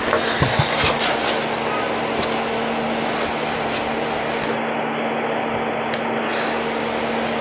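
Steady machine hum, like a fan running, with a short run of knocks and clatter about half a second in and a couple of single clicks later.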